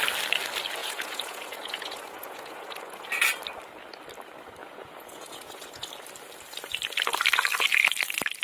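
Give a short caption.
Breaded chicken cutlets sizzling in hot vegetable oil in an aluminium kadai during their first frying.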